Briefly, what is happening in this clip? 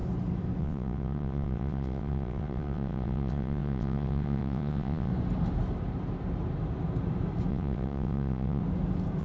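Steady road and engine noise heard from inside a car's cabin while cruising on an expressway, with a low drone throughout.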